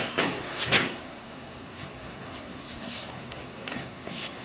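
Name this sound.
clicks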